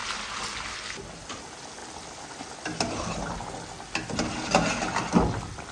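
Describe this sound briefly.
Raw potato sticks going into a pan of hot oil and sizzling.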